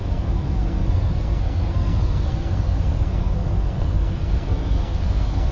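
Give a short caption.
Steady rush of air in a paint spray booth: a low ventilation rumble under the hiss of a compressed-air gravity-feed spray gun laying down paint.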